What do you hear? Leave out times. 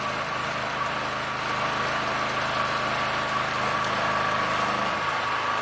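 Portable MultiPro petrol generator running steadily while it powers an inverter arc welder.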